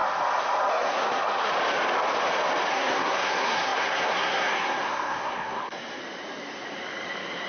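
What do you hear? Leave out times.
An AC electric multiple unit passing through a station at speed.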